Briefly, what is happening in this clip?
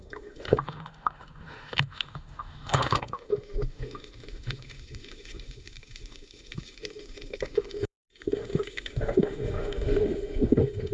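Water gurgling and sloshing.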